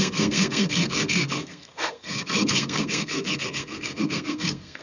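Quick back-and-forth strokes of a small hand saw cutting a notch into a sugar maple axe handle, about five strokes a second, in two runs with a short pause about two seconds in.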